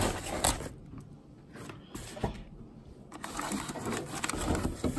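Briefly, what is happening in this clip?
Plastic packaging bags crinkling and rustling, with packing foam rubbing and light knocks, as bagged filament spools are pulled out from under the 3D printer's build platform. The rustling comes in irregular spells.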